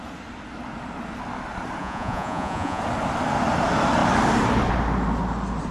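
A road vehicle passes by, its engine and tyre noise swelling to a peak about three and a half to four and a half seconds in and then fading away.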